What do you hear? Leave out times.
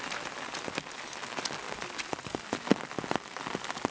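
Steady rain falling on foliage and on an umbrella overhead.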